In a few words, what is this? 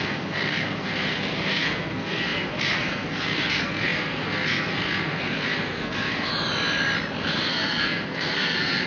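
birds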